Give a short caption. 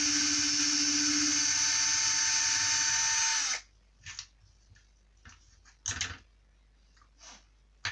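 Electric drill-driver with a 3 mm metal bit drilling holes through a thin plastic headlamp strap mount.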